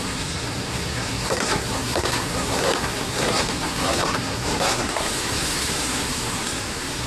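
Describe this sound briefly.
Food sizzling and frying in a hot pan.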